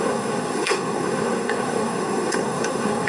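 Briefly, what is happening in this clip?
Small sharp metal clicks of a steel pin punch working against an M14 trigger group as the trigger pin is pushed out against hammer-spring pressure.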